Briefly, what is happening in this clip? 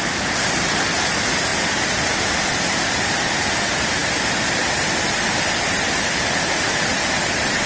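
Stream water rushing over rocks and tumbling down small cascades: a steady, even rush with no letup.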